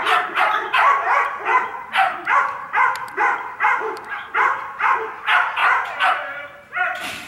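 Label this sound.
dog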